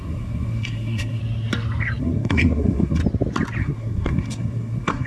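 Tennis ball being hit and bouncing during solo practice: a dozen or so sharp, irregular knocks over a steady low hum.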